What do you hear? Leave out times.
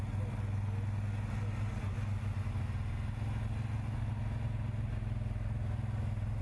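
Engine of a motor vehicle running steadily at a low, even speed while travelling alongside the riders, with road and wind noise.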